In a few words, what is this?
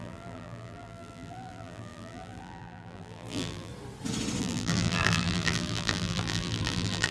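shop press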